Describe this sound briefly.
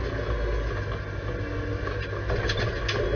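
Deutz-Fahr 5100G tractor's diesel engine running steadily, heard from inside the cab, with a steady whine over the rumble. Scattered clicks and rattles come through as it drives over a rough dirt track.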